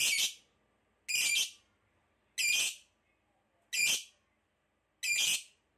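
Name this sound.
lovebird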